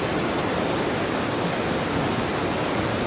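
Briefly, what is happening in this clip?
Steady, even rush of Sogi Falls' water pouring heavily over the rock ledges.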